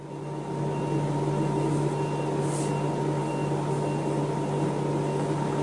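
Room tone with a steady low electrical hum, fading in over the first second, with a brief soft hiss near the middle.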